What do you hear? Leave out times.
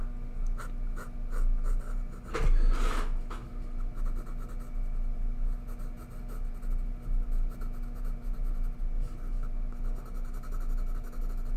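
Graphite pencil shading on sketchbook paper: many quick, scratchy back-and-forth strokes.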